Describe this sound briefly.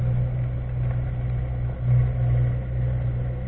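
Boat engine heard through the water.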